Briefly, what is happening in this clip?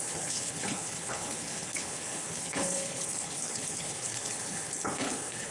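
Sliced onions sizzling in hot oil in a nonstick pan, with a wooden spatula scraping and knocking against the pan in irregular clicks as they are stirred to brown.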